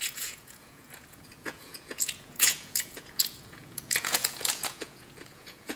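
Crunching and chewing on a piece of crispy battered fried chicken wing: sharp, irregular crackles of the crust breaking in clusters, with a quieter pause about half a second in.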